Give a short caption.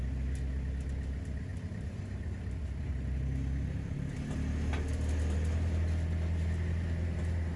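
Vehicle engine running under way.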